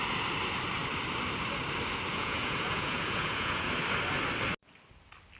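Waterfall plunging off a sea cliff into the sea: a steady rush of falling water that cuts off abruptly near the end.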